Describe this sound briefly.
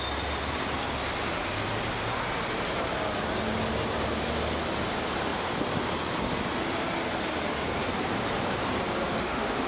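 Busy city street traffic: a steady wash of road noise with the low rumble of bus and car engines.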